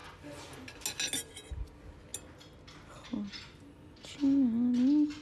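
A metal fork clinking against a ceramic plate of spaghetti a few times, the sharpest clinks about a second in. Later, the loudest sound: a person's voice humming a couple of short, wavering notes without words.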